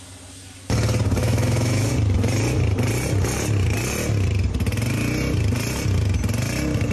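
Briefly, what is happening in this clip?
Honda CG125's single-cylinder four-stroke engine running loudly at the exhaust, with the throttle blipped up and down.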